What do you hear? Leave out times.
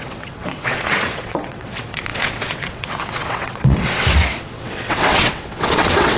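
Clear plastic packaging bags crinkling and a cardboard box rustling in irregular bursts as a projector and its accessories are unpacked.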